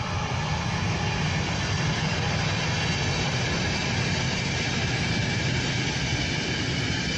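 Electric-hauled passenger train rolling past at speed: a steady rumble of coach wheels on the rails that eases slightly as the last coaches go by near the end.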